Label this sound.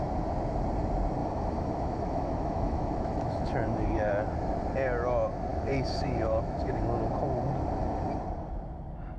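car interior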